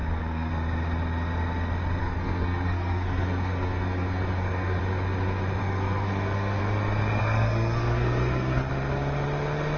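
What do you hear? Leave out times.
Honda CBR sportbike engine heard from on board while riding, running at a steady speed over a rushing noise.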